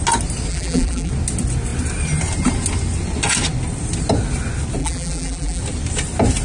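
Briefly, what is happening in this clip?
Scattered light clicks and taps as a length of insulated wire is wrapped around a disc-brake caliper to hang it from the suspension, over a steady low background hum.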